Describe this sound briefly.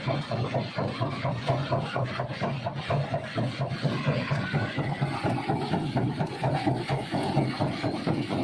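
Rock crusher at work: a steady engine hum under a constant, rapid clatter of stone being broken.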